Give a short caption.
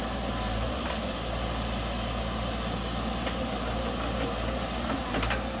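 DISD SD300N wheel loader's diesel engine idling steadily, with a few short sharp clicks.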